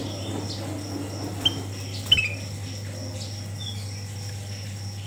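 Caged kutilang emas (ruby-throated bulbul) giving a few short, sharp chirps, the loudest about two seconds in. Under it run a steady low hum and a faint, steady high-pitched whine.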